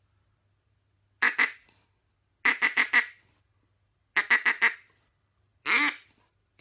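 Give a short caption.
Duck Commander Inferno, a soft-plastic double-reed duck call, blown in raspy hen-mallard quacks. A single quack.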